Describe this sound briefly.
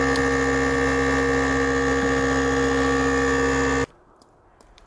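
Small portable electric air compressor running.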